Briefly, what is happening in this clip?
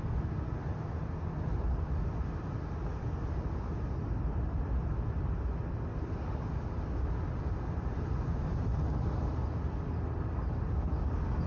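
A car driving along a road at a steady pace: continuous engine and tyre noise with a heavy low rumble.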